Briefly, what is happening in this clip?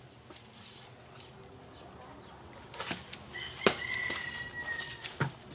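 A bamboo harvesting pole knocking and rustling among banana leaves.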